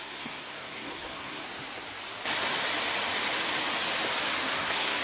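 Rushing water of a small rocky stream spilling over cascades: a steady hiss that jumps louder about two and a half seconds in.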